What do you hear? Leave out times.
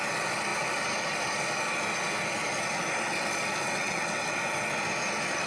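Gas blowtorch burning steadily as it heats a copper boiler shell for silver soldering.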